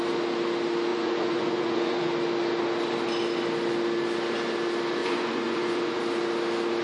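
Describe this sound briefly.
Hydraulic power unit of a Y81-3150 scrap metal baler running under load, a loud steady mechanical drone with a constant hum, as the press cylinders swing the box lid open.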